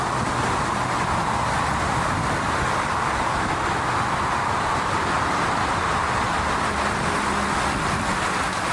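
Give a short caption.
Steady motor-vehicle noise: a low engine hum under an even rush of road and tyre noise, holding constant.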